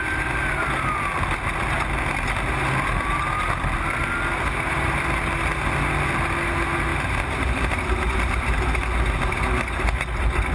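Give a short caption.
Off-road race truck driven hard at speed, engine running under load and buried in heavy wind and dirt-road noise. The engine's pitch drifts up and down as the driver accelerates and lifts.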